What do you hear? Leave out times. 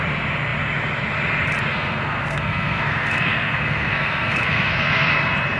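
Twin TF34 turbofan engines of A-10 Thunderbolt II jets running on the airfield: a steady rush of jet noise with a high whine that swells and fades as the aircraft move.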